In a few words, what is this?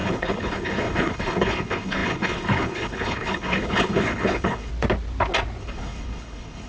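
spoon stirring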